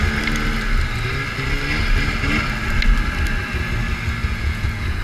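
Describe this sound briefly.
2021 Arctic Cat Riot X snowmobile's two-stroke engine running as the sled rides through powder, its pitch gliding up and down with the throttle.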